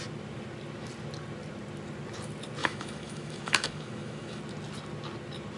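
Metal fork clicking and scraping against an aluminium foil pie tin three times, the loudest in the middle, over quiet chewing of chicken pot pie and a low steady background hum.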